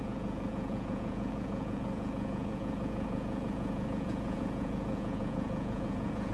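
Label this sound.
vehicle engine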